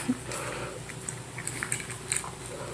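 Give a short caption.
Toy poodle eating from its food bowl: faint, irregular chewing with small clicks and crunches.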